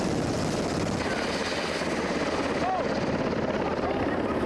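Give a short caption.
A parked jet aircraft's engines running with a steady high whine of several tones over a low hum, with murmured greeting voices.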